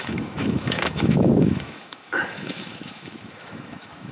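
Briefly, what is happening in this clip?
Dry grass and dead leaves crunching and rustling in several bursts.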